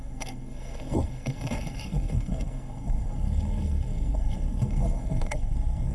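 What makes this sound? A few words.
car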